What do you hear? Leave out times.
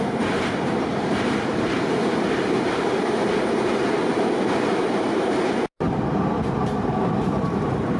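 Ganz articulated trams passing on street track: a steady rolling rumble of steel wheels on rail.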